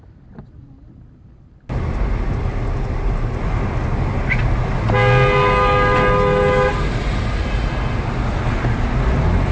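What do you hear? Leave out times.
Low, quiet road hum inside a car.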